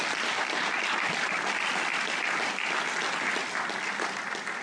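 An audience applauding, the clapping thinning out toward the end.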